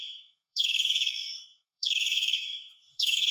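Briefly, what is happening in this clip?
Javan pied starling (jalak suren) singing loudly.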